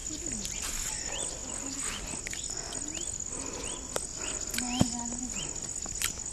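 Insects chirping in a steady high-pitched pulse, about four a second, with faint distant voices and a few light clicks.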